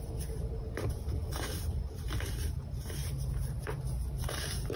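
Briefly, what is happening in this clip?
Pressed chunks of baking soda squeezed and crumbled in the hands over loose powder: faint, soft crunching and crumbling with scattered sharp little cracks as the chunks break apart.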